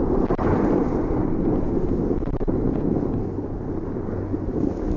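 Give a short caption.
Wind buffeting the microphone of a camera moving fast down a ski slope: a loud, gusty low rumble.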